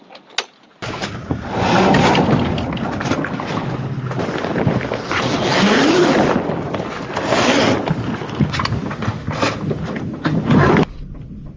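Rushing wind and water noise on a sailboat under way, swelling and easing in waves. It starts suddenly about a second in after a few light knocks and drops off near the end.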